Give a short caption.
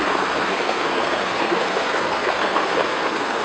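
Shallow river running over a stony bed: a steady, even rush of flowing water, with a few faint ticks.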